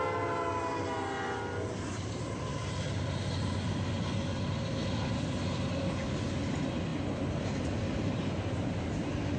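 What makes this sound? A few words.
freight train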